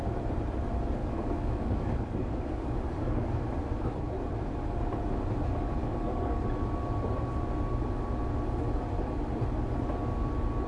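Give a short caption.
JR East 205 series 600-subseries electric multiple unit heard from on board while running at steady speed: a continuous low rumble of wheels on rail, with a steady hum from the running gear that holds one pitch.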